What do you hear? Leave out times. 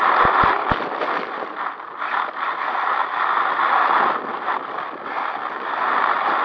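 HPI WR8 Flux brushless electric RC rally car running flat out over loose gravel: tyres crunching and hissing on the stones with the drivetrain running, swelling and easing in waves as it speeds down the straights and slows for corners.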